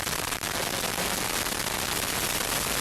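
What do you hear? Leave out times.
Yamaha side-by-side's engine under hard throttle, heard from inside the open cockpit under heavy wind and track noise, its revs rising and falling.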